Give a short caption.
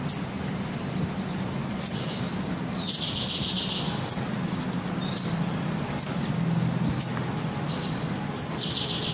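Birds chirping.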